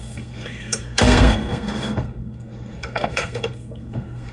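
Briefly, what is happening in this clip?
A knock.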